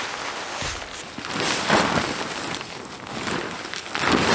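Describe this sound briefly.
Heavy-duty tarp fabric rustling and crumpling in several irregular swells as a tarp shelter is pulled down.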